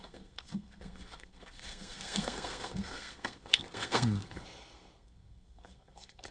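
A person chewing a french fry dipped in sauce close to the microphone: soft crunching and wet mouth sounds. A short falling hum comes about four seconds in.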